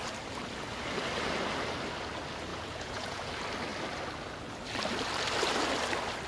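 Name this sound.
waves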